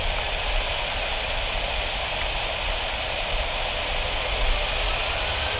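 Jet engines of a Boeing 737-900ER taxiing, a steady hiss over a low rumble. About four and a half seconds in, a whine starts and rises in pitch.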